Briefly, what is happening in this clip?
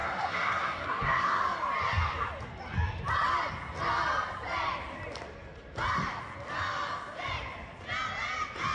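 A cheerleading squad shouting a chant in unison, in short rhythmic bursts, over crowd noise in a gymnasium.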